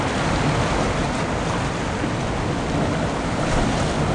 雙獅岩, Jizanmilek - On the coast
On the coast, sound of the waves
Zoom H6 +Rode NT4